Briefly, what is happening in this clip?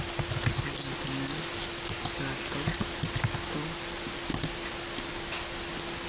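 Computer keyboard being typed on: sharp key clicks in short irregular bursts with pauses between them, over a steady low hum.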